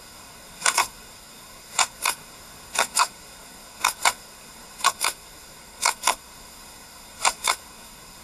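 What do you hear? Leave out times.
Computer clicking: seven pairs of sharp clicks.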